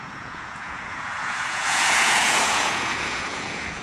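A car driving past on a road: tyre and road noise swells to a peak about two seconds in, then fades.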